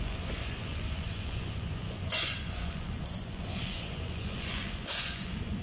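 Paper masking tape pulled off the roll in two short rips, about three seconds apart, with a couple of faint ticks as it is pressed down.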